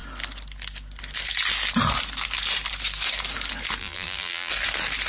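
Foil wrapper of a Pokémon trading-card booster pack crinkling and tearing as it is worked open by hand. It is faint at first, then crinkles densely from about one and a half seconds in.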